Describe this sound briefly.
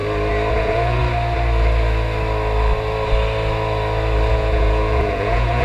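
Small boat's engine running under way.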